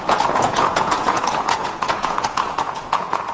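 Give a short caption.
Hooves of several horses clip-clopping quickly and unevenly on stone paving as a mounted procession passes.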